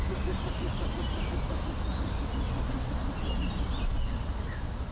croatian tel and radio building
rubber bands in the wind in front of the Croatian radio, in the framework of UBU workshop